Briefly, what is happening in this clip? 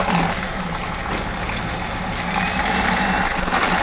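Electric hand mixer running, its beaters whirring through thin crêpe batter in a glass bowl, the loudness rising and falling as it is worked around the bowl.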